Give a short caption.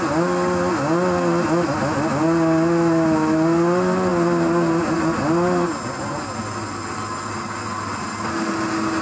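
Band sawmill running and cutting timber.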